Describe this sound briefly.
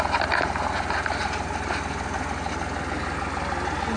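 An engine idling steadily.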